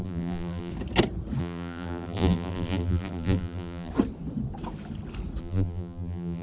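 Scattered sharp clicks and knocks of egi squid jigs and a tackle bag being handled, the loudest about a second in and a cluster near the middle, over a steady low rumble of the boat.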